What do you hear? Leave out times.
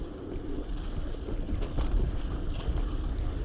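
Mountain bike rolling over a dirt singletrack trail, heard through heavy wind buffeting on the action camera's microphone, with occasional clicks and knocks from the bike over bumps.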